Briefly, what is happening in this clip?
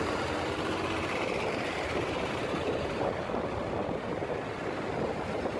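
Steady rush of wind and road noise from riding on a motorcycle in traffic, with the engine running beneath.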